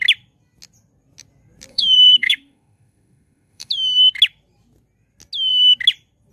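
Caged prenjak klawu calling loudly: four calls about two seconds apart, each a sharp high note that drops onto a held whistle and ends in a quick falling flick.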